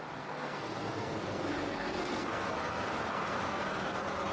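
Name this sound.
bus engine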